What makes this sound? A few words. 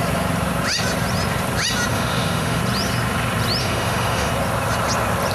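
bird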